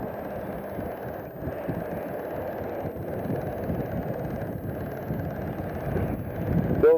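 Wind buffeting an outdoor microphone: a steady, rumbling noise with irregular gusty flutter.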